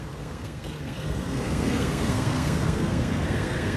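City road traffic: engines and tyres, getting louder about one and a half seconds in as vehicles pass.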